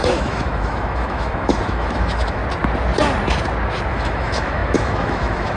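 Tennis rally: sharp pops of rackets striking the ball, about one every second and a half, the loudest about halfway through, with fainter taps of ball bounces and footwork in between.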